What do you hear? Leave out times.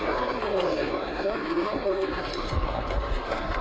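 Brushed 540 35-turn electric motor and gearbox of a 1/10 scale RC rock crawler whining.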